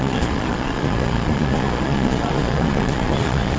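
Steady low rumble of a diesel CrossCountry train standing at the platform with its engines running, heard across the station platform, with a couple of faint ticks.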